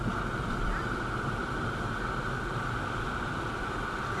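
Motorcycle running steadily while riding along a street, its engine and wind heard together as an even, unbroken noise on the bike-mounted microphone.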